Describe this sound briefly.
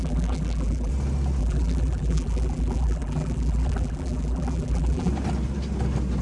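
A vehicle's engine pulling up a rough, rocky dirt track, heard from inside the cab, with a steady low drone and frequent knocks and rattles from the body jolting over stones.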